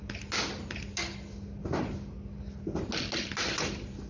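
Airsoft gunfire: sharp clicks and knocks of shots and BB hits, a few single ones at first, then a quick run of about six near the end.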